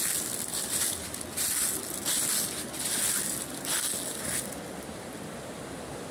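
Footsteps crunching through dry fallen leaves, about seven steps in a steady walking rhythm that stop a little after the middle. A steady rush of flowing river water remains once the steps stop.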